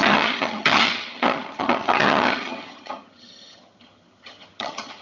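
Hand tools and a metal tube fitting clanking and knocking while O-rings are being changed on a truck's aftercooler coolant tube: about five sharp knocks in the first two and a half seconds, then a couple of faint clicks near the end.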